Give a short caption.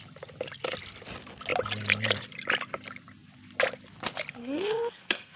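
Water sloshing and splashing in a bucket holding freshly caught fish, with many short splashes and knocks as the fish thrash.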